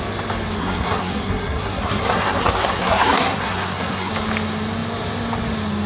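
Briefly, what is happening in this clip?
John Deere 270C LC excavator's diesel engine running steadily, its pitch shifting a couple of times as the arm works.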